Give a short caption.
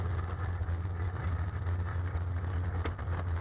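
Onboard sound of a small open-wheel dirt-track race car's engine running hard and fairly steadily at racing speed, with little change in pitch.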